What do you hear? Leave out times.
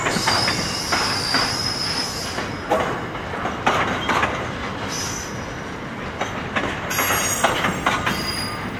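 Long container freight train's wagons rolling slowly past, wheels clicking over the rail joints, with bouts of high-pitched wheel squeal coming and going several times.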